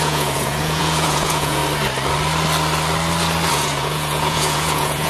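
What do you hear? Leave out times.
Backpack brush cutter engine running steadily while cutting weeds, its pitch wavering gently up and down.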